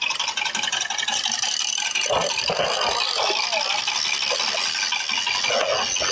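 Small fishing boat's engine running with a fast, even rattle.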